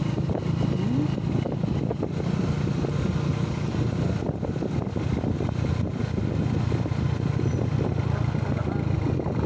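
Motorcycle engine running at a steady cruise, heard from on board while riding, with wind and road noise over it.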